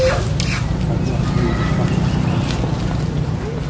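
Macaque monkey calls: a short squeal right at the start, then fainter high calls, with two brief sharp noises in the first second.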